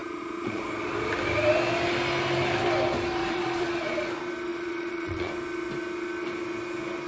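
1:6-scale RC hydraulic skid steer loader (Locust 752 replica) whining electrically as it drives forward. A steady whine runs throughout, and a second whine rises and falls in pitch over the first few seconds, where it is loudest, then settles.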